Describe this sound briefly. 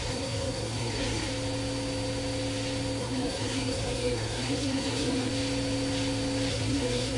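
Steady electrical hum of several constant tones over a faint hiss on the aircraft's intercom and radio audio line, with no one transmitting.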